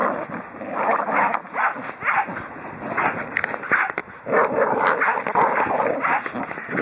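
Two pit bull-type dogs play tug-of-war on a length of canvas hose, making dog vocal sounds in irregular bursts.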